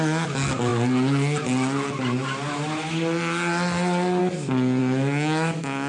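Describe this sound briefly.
Rotary-swapped Toyota KE25 Corolla's 13B bridgeport turbo rotary engine held at high revs during a burnout, its pitch wavering as the throttle is worked, over the squeal of the spinning rear tyres.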